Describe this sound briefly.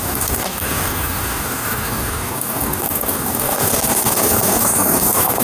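A car tyre rolling slowly over objects on gravelly asphalt, crushing them one after another.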